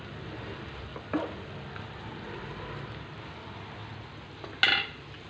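French beans and chana dal sizzling in an oiled pan while being stirred with a spatula, a steady hiss, with a short click about one and a half seconds in and a louder sharp knock near the end.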